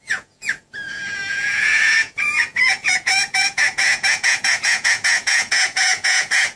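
Junglefowl hen calling, the lure call used to draw wild junglefowl cocks: a few short notes, a drawn-out rising squawk, then a fast, even run of clucks about four a second, ending in one longer note.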